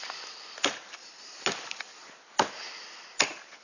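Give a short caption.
Hatchet chopping wood.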